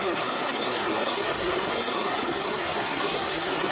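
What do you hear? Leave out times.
John Deere tractor and a Lewis Brothers windrower running steadily, the windrower churning and rolling dry chicken litter into a windrow.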